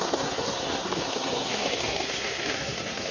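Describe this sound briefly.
Steady rush of water gushing from a solar-pumped tubewell's steel discharge pipe and splashing onto sand.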